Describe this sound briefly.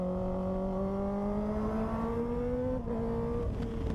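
Kawasaki ZX-10R's inline-four engine under way on the road.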